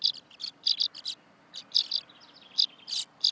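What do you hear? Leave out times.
Tree swallows calling.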